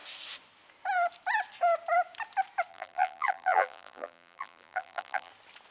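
Puppy whining in a quick series of short, high calls, about two or three a second, several sliding down in pitch, after a loud opening yelp.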